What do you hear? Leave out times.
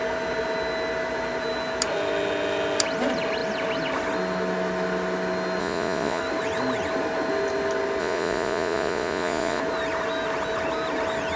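Stepper motors of a LowRider v3 DIY CNC moving the plasma torch head through a dry test cycle with the torch off. The motors whine in changing pitches that glide up and down as the axes start, stop and change speed, over a steady hum.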